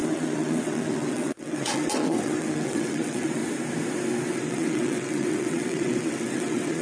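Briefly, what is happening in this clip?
Steady machine hum, like a fan or running appliance.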